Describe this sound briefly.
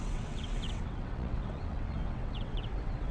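Birds chirping, short calls over a quiet outdoor background.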